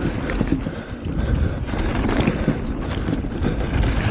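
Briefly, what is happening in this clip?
Wind buffeting the microphone of a camera on a 2015 Norco Range enduro mountain bike, over the rumble of its tyres on a dry dirt trail and the rattle and knocks of the bike over bumps during a fast descent.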